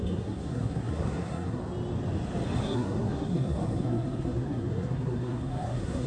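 Inside a moving bus: the engine and road noise make a steady low rumble, with passing traffic outside.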